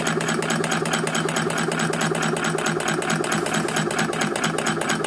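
Small model Stirling hot-air engine with a Scotch yoke crank, running at speed with a rapid, even mechanical ticking.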